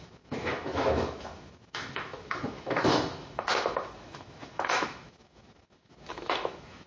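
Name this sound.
handling noise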